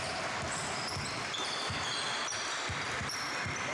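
Basketball dribbled on a wooden sports-hall floor, thudding about twice a second, with basketball shoes squeaking briefly on the floor.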